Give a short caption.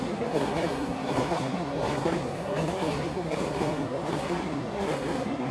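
Long freight train of container and tank wagons passing at speed on an elevated track: a loud, steady rumble with a quick clatter of wheels over rail joints.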